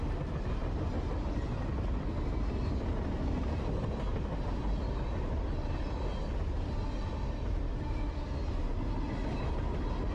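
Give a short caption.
Freight train cars, a mix of boxcars and tank cars, rolling steadily past close by, their steel wheels running on the rails.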